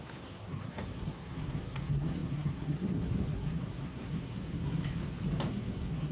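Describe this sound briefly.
Steady rain falling.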